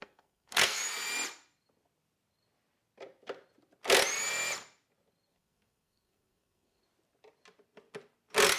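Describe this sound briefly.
Cordless power tool spinning out the bolts and nuts that hold a V6's upper intake plenum to the lower plenum.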